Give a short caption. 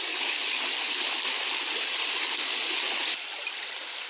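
Shallow rocky stream rushing steadily over stones and small rapids.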